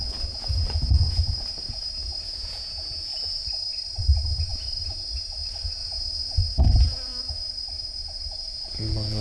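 Steady high-pitched chorus of tropical forest insects, with a regular ticking call about four times a second underneath. A few low thumps break in, the loudest about six and a half seconds in.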